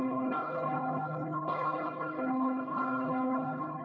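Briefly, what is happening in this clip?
The four swinging church bells of St. Oswald in Zug (tuned c', e-flat', f' and a-flat', cast 1897 by H. Rüetschi of Aarau) ringing together in a full peal.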